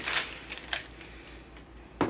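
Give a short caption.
Household cleaning supplies being sorted by hand: plastic bottles and containers knocking and clattering.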